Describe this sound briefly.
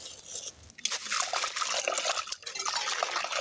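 A dry sand-cement block being broken and crumbled by hand: gritty crunching and crackling with grains trickling down.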